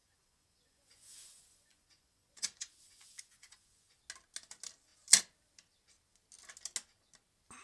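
TEAC V-7 cassette deck being loaded: the cassette door opening on eject, a tape cassette put into the holder and the door pushed shut. It is heard as a string of plastic clicks and clunks, the loudest a single sharp click about five seconds in, with a short scraping sound near the end.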